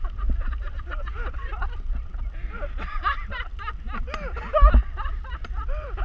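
People laughing and calling out, with wind rumbling on the microphone.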